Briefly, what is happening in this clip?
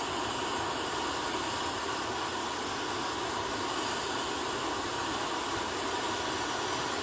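Homemade turbo burn barrel running like a turbojet: its 6.0 Powerstroke diesel turbocharger spins steadily with a high whine over a loud, even rush of air and burning fire.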